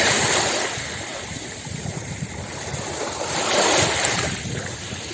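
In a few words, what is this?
ocean waves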